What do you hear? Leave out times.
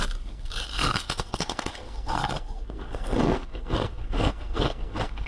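A person biting and chewing bars of carbonated ice: a continuous run of crunching and crackling, close to the microphone.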